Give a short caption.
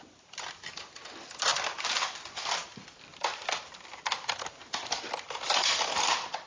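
Plastic pump-action toy foam-dart blasters being pumped and reloaded: repeated plastic clacks and rattling of the pump slides.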